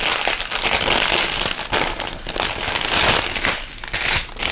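Clear plastic packaging crinkling as a bundle of diamond-painting drill bags is handled: a dense, irregular crackle that thins out near the end.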